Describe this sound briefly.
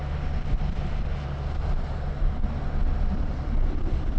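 The inboard diesel engine of a small fishing boat running steadily as it passes close by: a low, even drone with a faint steady whine above it, and water washing off the bow.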